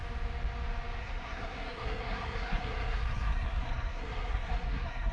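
Trakker twin-head battery fan running on its third and highest speed: a steady motor and blade whine with several held tones, over a rush of air buffeting the microphone.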